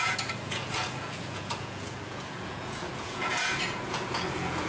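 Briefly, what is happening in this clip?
Irregular metal clinks and knocks of hand tools working on a car's rear brake drum and hub, and of tools being picked up and set down on a concrete floor.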